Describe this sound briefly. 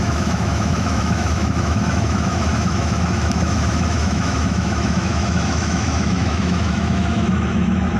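Steady low drone of a passenger ferry's engines, with the rush of water churning along the hull mixed in.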